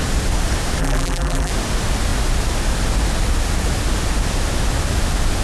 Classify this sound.
Soundscapes > Nature